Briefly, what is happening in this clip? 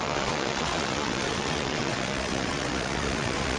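Steady, loud rushing noise of floodwater pouring through a concrete storm-drain tunnel, heard from inside the tunnel.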